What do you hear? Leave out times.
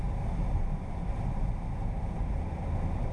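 VW Kombi's rear-mounted 1.4-litre water-cooled four-cylinder running under way, heard from inside the cab with road and wind noise.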